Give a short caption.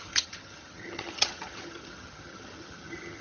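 Scissors snipping sheer ribbon.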